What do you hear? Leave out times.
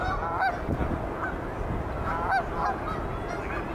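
A flock of geese honking, many short calls overlapping and repeating throughout, with a couple of low thumps along the way.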